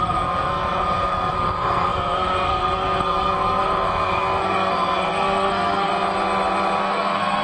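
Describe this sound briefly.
DJI Phantom quadcopter's four electric motors and propellers, heard from the camera riding on it: a loud, steady whine of several close tones that waver slightly as the motor speeds shift, over a low rumbling buffet on the microphone.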